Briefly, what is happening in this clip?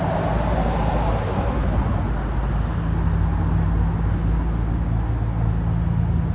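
Road traffic at a city intersection: a steady low hum of idling and passing engines over a continuous wash of tyre and traffic noise.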